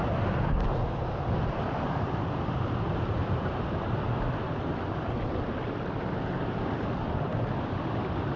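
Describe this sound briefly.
Steady rush of a fast-flowing river running over rocks, with a couple of brief knocks.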